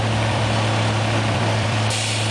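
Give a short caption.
Plasser ballast tamping machine at work: its engine drones steadily under a low rumble that comes and goes.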